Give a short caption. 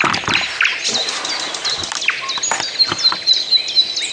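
Songbirds calling, many short chirps and falling whistles overlapping.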